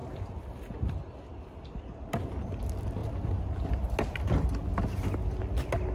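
Log Rite hookaroon's steel point swung into a large white oak round, giving several sharp chopping strikes, the loudest about four seconds in.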